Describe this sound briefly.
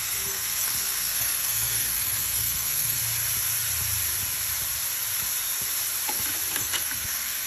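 Chopped onions, garlic paste and freshly grated ginger sizzling in hot oil in a pan, with a steady hiss, stirred with a wooden spatula.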